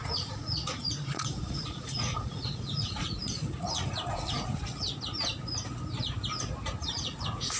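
Birds chirping over and over in short, high, falling notes, with one sharp pop about one and a half seconds in.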